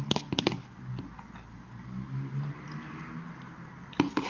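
Eating sounds: a metal spoon clicks against a plastic bowl of rice, in a cluster of sharp clicks at the start and again about four seconds in, with chewing and mouth sounds between.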